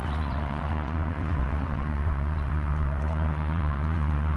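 A motor vehicle's engine running as a steady low hum, slowly growing louder as it comes closer.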